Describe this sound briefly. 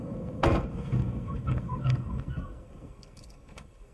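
Road and engine noise of a car in city traffic, heard from inside the car.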